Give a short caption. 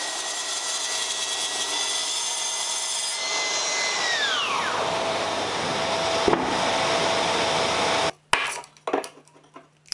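Festool plunge-cut track saw cutting along its guide rail through a solid oak board.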